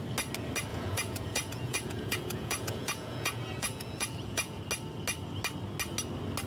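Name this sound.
hammer on anvil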